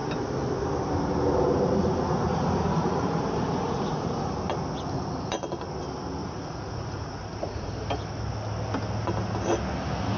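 Sharp metallic clicks of a steel combination wrench against a nut on an engine's pressure control valve as it is turned and reset, a handful of them through the second half, the loudest about five and a half seconds in. Crickets chirp steadily throughout.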